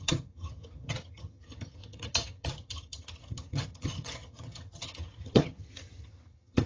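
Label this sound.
electric screwdriver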